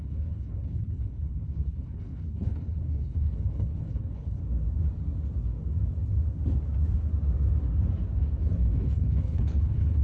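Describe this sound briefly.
Ride in the Monte Brè funicular car.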